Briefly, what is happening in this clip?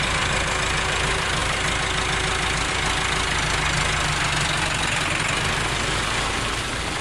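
Landini 8880 tractor's Perkins diesel engine running steadily, with its low, even beat.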